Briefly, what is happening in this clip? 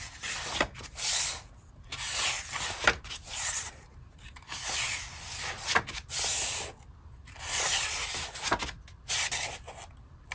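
Stiff, paint-coated paper pages of a mixed media art journal being handled and turned one after another by hand.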